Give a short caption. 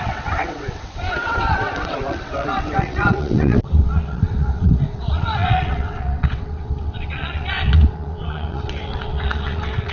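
Footballers shouting and calling to each other across an outdoor grass pitch during play, with a few dull thumps.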